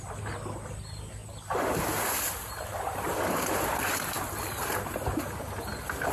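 Canal water sloshing and splashing as a wild elephant heaves itself up the bank, in irregular surges that start suddenly about one and a half seconds in.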